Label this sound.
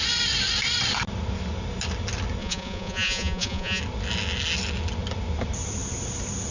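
electric motor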